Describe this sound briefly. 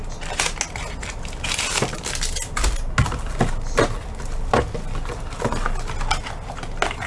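Clear plastic wrapping from trading card packs being torn open and crinkled, with irregular crackles and light clicks as cards and packs are handled.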